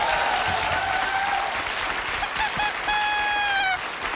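Studio audience applauding while paper party horns toot in wavering notes. About three seconds in, one party blower gives a single steady blast lasting just under a second.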